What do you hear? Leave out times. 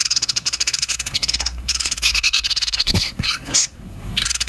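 Young caged songbirds singing in rapid, harsh, high-pitched chattering trills, almost without pause. The voice is the fierce kind that keepers prize for tutoring other songbirds.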